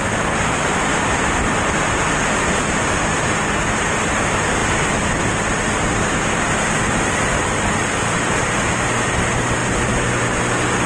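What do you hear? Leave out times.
Light aircraft in flight: a steady loud rush of airflow with the drone of its piston engine underneath, the engine's tone shifting slightly a few times.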